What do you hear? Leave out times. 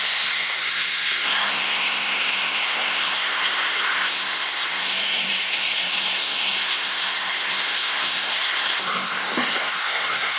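Power equipment working wood, running with a steady hiss.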